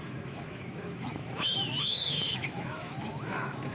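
A young monkey's high-pitched, wavering squeal lasting about a second, near the middle, with softer wavering calls around it.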